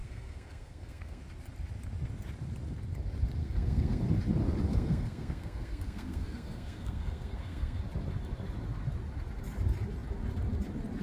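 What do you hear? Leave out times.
A horse's hooves beating on sandy arena footing at a trot, under wind rumbling on the microphone.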